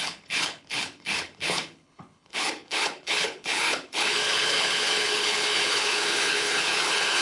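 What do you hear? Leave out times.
AEG cordless drill with a cobalt bit drilling into a broken bolt.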